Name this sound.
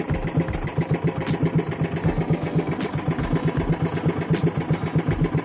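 boat engine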